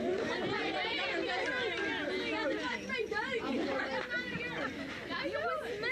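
Many people talking at once: overlapping chatter of a group of voices, with no one voice standing out.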